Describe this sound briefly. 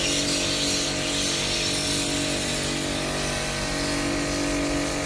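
Pressure washer running steadily: an even motor hum with the hiss of its high-pressure water jet spraying the steel roof sheets.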